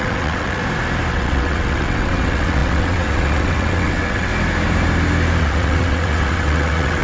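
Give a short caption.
TransPennine Express Class 185 diesel multiple unit drawing away from the platform.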